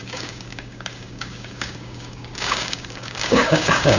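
Hands rummaging through bins of parts and packaging: scattered crinkling and light clicks, then a louder burst of clattering and knocks about three seconds in.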